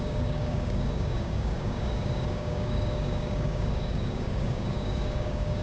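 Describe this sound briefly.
Singapore MRT train running at steady speed, heard inside the carriage: a constant low rumble with a faint steady whine over it.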